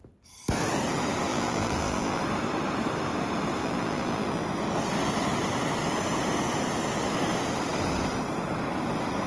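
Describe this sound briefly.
Handheld gas plumbing torch flame hissing steadily as it heats a threaded copper fitting for soldering.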